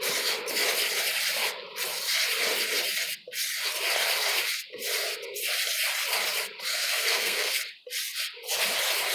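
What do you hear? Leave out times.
Hands kneading and squeezing a gritty Epsom salt and oil scrub in a glass bowl.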